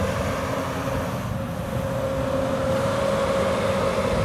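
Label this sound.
excavator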